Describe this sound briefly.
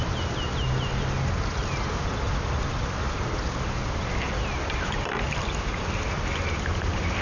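Steady low outdoor rumble on the microphone.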